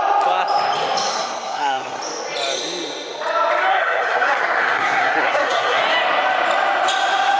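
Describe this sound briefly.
Indoor basketball game in play in a large, echoing gym hall: a ball dribbling, sneakers squeaking on the court floor, and players calling out.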